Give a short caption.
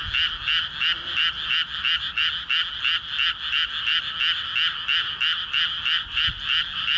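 Frogs calling in a chorus of pulsed croaks that runs throughout.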